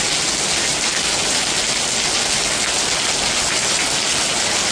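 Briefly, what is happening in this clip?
Steady rain falling, an even hiss.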